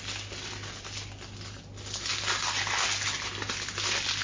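Plastic shrink-wrap crinkling and tearing as it is pulled off a deck of game cards: a dense run of crackles with a short lull about two seconds in.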